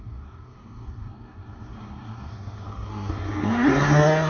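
The 20cc engine of a homemade RC profile plane, with its propeller, running at speed. It grows steadily louder as the plane approaches and passes low and close about four seconds in, and its pitch drops as it goes by.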